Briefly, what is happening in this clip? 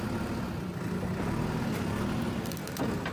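JCB 3DX Super backhoe loader's diesel engine running under working load.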